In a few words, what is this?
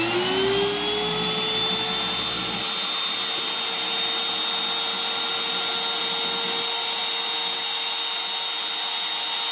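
router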